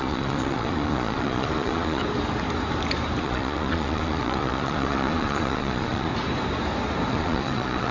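Steady background machine hum with a faint high whine, and a few faint light clicks.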